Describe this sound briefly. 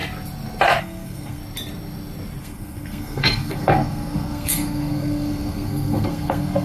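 Kitchen knife and crab legs clicking and knocking on a wooden cutting board as grilled crab legs are cut.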